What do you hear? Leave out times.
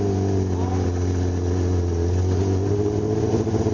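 A vehicle engine running steadily at low revs, heard from inside the moving vehicle.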